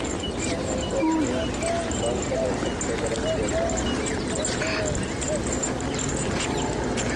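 Footsteps on a dry dirt path, with faint voices talking in the background.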